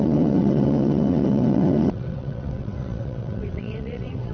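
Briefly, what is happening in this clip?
Jet airliner engine and airflow noise heard inside the cabin at a window seat over the wing of a Boeing 737 in flight: a loud, even, deep noise.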